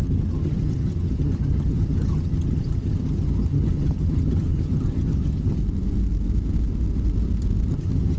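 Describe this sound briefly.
Steady low rumble of a Boeing 737's turbofan engines and the rushing air, heard from inside the passenger cabin on the landing approach.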